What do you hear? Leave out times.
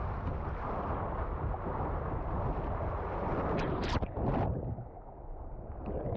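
Steady rush of water and a body sliding fast down an open water-slide chute.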